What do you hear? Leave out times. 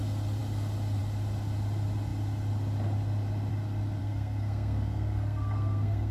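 Heavy diesel machinery of a bored-piling rig running steadily with a deep, even hum.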